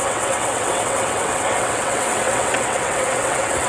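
Steady high-pitched buzz of an insect chorus, with a faint low steady hum underneath.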